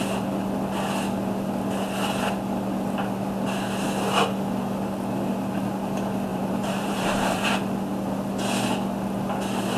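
Airbrush spraying paint in short hissing bursts, started and stopped over and over as fine detail is laid onto a tumbler, over a steady low hum.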